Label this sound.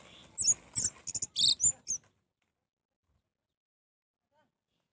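thrush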